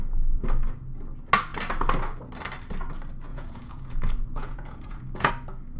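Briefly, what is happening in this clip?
A metal hockey-card tin being opened by hand and its foil card packs lifted out of the plastic tray and set down on a glass counter: irregular clicks, taps and rustling.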